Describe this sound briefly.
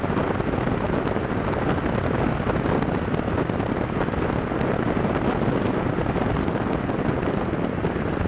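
Steady wind noise buffeting a camera mounted on the outside of a moving car, mixed with the hiss of tyres on a wet road.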